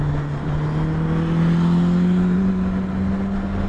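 Suzuki GSX-S1000's inline-four engine pulling under throttle, its pitch rising gradually for nearly four seconds. The rider hears it as sounding like a tractor, not very pretty.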